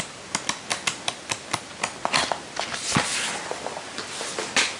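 Pages of a Blu-ray digibook's paper booklet being flipped through by hand: a run of light, quick page flicks, with a brief rustle of handling a little after halfway.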